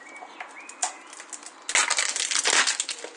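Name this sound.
plastic bag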